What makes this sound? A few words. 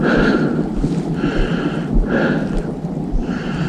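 breathing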